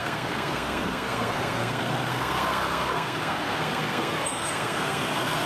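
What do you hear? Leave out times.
Steady roadside traffic noise.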